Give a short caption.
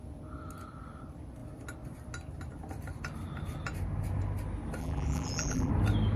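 Birds chirping now and then, with faint light clicks of small metal parts being handled.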